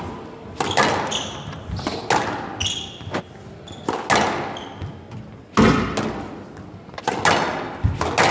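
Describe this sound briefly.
Squash rally.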